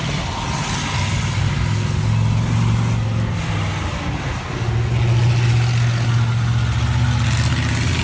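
Monster truck's big engine rumbling low as the truck drives slowly, growing louder as it picks up revs about five seconds in.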